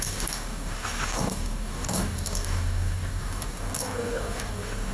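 Denim being handled and set under the presser foot of a sewing machine: soft rustling and a few scattered light clicks.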